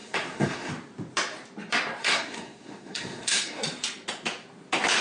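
Floor hockey play: an irregular run of sharp clacks and knocks from sticks and ball striking each other and the hard floor, the loudest about five seconds in.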